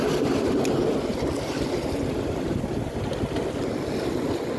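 Sea waves washing and splashing against breakwater rocks, with wind rushing on the microphone; a single sharp click about a second in.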